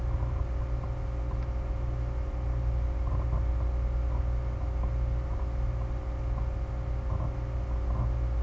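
Steady low electrical hum with an even hiss, the background noise of the recording microphone; a few faint small ticks come and go.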